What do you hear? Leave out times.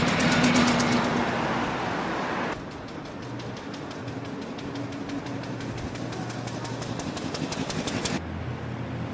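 Old car engines passing close by one after another, each with a rapid, even beat that grows louder as the car approaches. The sound breaks off abruptly several times, and a deeper, lumpier engine note comes between the cuts.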